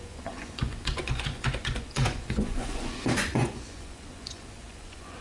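Typing on a computer keyboard: a run of key presses with a few louder strikes, stopping a little after three seconds in.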